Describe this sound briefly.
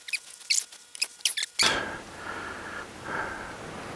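Handling noise from pulling a dirt bike's rear wheel out and setting it down.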